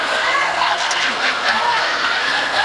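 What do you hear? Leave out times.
Sitcom studio audience laughing, with scattered whoops rising and falling over the steady laughter.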